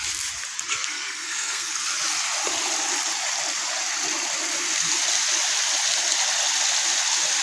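Mountain stream flowing, a steady rushing of water that grows a little louder about one and a half seconds in and then holds.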